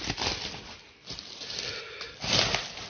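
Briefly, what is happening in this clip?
Plastic packaging, bubble wrap and clear film, crinkling and rustling as it is pulled off a metal belt plate.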